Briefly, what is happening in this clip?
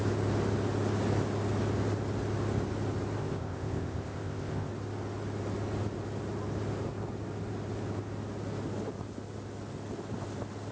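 Noisy wooden river boat's engine running steadily under way, with a rush of water and wind over it.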